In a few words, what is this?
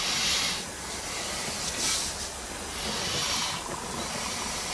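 pencil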